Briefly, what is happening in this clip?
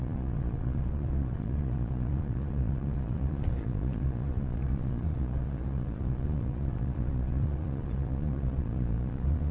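Steady low hum inside a 700-series Shinkansen car standing at a station platform, with a faint steady tone above it and an occasional light click.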